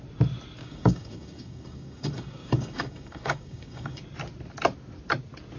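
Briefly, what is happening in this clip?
Slime being kneaded and squished by hand, giving irregular small clicks and pops.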